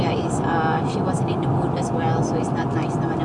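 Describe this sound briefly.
Steady engine and tyre noise of a car driving at road speed, heard from inside the cabin.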